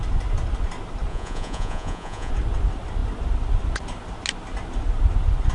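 A few sharp computer mouse clicks over a steady low microphone rumble, the clearest two about half a second apart near the end.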